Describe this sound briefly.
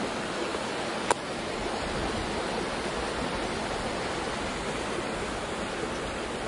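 Steady rushing noise with no rhythm or pitch, even across the range.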